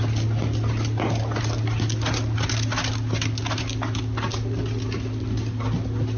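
Hoofbeats of a ridden horse moving over soft sand arena footing: a quick run of dull thuds, over a steady low hum.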